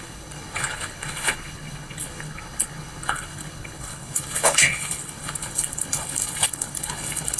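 Flatbread frying in a thin layer of oil on a flat pan: scattered light taps and clicks as it is laid down and pressed, the sharpest just under five seconds in, and a faint crackling sizzle that builds through the second half.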